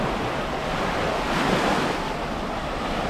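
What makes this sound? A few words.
sea waves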